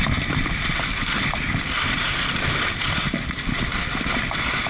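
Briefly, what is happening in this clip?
Skis sliding and scraping over packed snow on a downhill run, with wind rushing over the camera's microphone.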